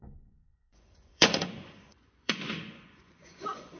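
A billiard ball striking a pane of tempered safety glass twice, about a second apart: two sharp cracks, each with a short fading ring, and the glass does not break.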